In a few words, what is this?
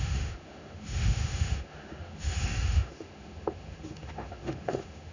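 breath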